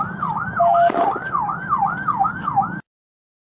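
Police siren in a rapid yelp, its wail rising and falling about three times a second, with a sharp crack about a second in. The sound cuts off suddenly shortly before the end.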